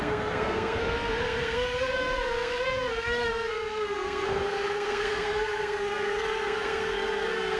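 Electric motor and propellers of an FPV model aircraft whining at a steady pitch; the pitch rises slightly, drops about three and a half seconds in, then wavers with the throttle. Wind rush is mixed in at the start.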